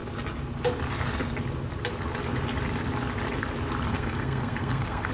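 Sardine and water spinach stew simmering in a pan: a steady bubbling hiss with small scattered pops, and a single knock about half a second in.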